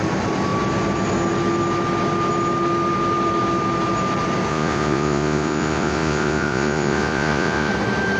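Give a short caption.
Sri Lanka Railways M4 class diesel-electric locomotive and its coaches rolling past under an emergency brake application from the pulled emergency chain, the brakes giving a long loud squeal that rises slowly in pitch as the train slows.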